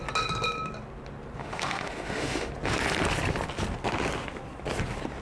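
Fabric carry bag of a folding camp table rustling and crinkling as the table's parts are pulled out, with a short high squeak about half a second in and a few light knocks near the end.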